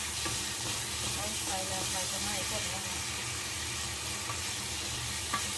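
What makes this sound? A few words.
frying food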